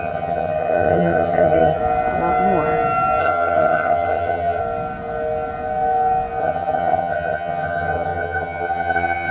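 Outdoor tornado warning sirens sounding a steady wail, several sirens at slightly different pitches overlapping. One of the tones edges up in pitch and the sound grows a little louder near the end.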